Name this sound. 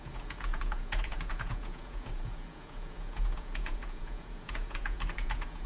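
keyboard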